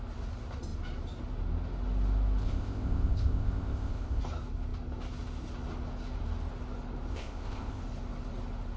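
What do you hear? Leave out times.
Alexander Dennis Enviro400 double-decker bus heard from inside while under way: a low engine and driveline rumble, with a whine whose pitch rises and falls as the bus speeds up and slows.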